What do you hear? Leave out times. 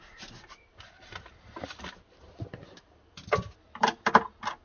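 Scattered clicks and knocks of hands and tools in a van's battery compartment: a plastic terminal cover being refitted and an insulated screwdriver working on the busbar terminals, with a couple of sharper knocks.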